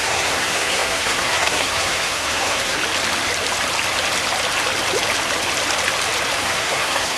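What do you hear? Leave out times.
Mountain river running steadily, an even rush of flowing water.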